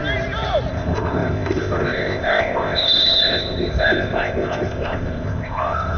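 Several men's voices talking and calling out, overlapping one another. About halfway through, a short, high, steady tone sounds for under a second; it is the loudest moment.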